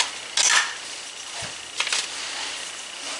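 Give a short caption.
Metal spoon scraping and clinking in a can of condensed cream of mushroom soup as the soup is scooped out into a glass bowl of broth.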